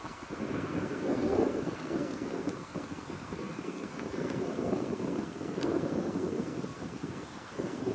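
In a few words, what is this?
wind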